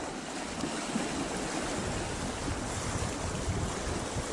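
Fast, shallow river water rushing and splashing steadily as it is waded through, with wind rumbling on the microphone.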